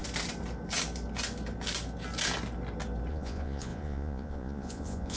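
Kitchen scissors snipping through bok choy leaves, a quick run of crisp cuts in the first half and a few more near the end.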